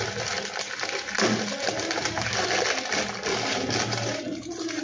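Shiny gift wrapping paper rustling and crinkling as a present is torn open by hand, with one sharp crackle about one and a half seconds in.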